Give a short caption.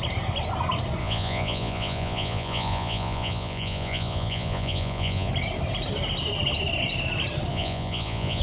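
Outdoor bird ambience over a steady high insect drone.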